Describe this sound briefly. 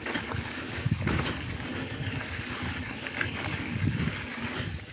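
Mountain bike rolling downhill on a dry dirt singletrack: tyre noise on dirt and gravel, with the bike rattling over bumps.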